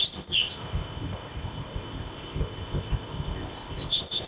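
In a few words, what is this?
songbird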